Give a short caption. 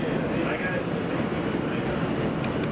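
New York City subway train running at speed on an elevated line, heard from inside the car: a steady, loud rumble of wheels on rail as it runs through a station without stopping.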